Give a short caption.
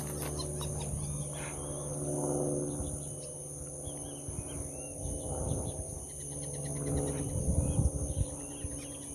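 Small birds chirping in short, repeated calls over a steady high buzz of insects.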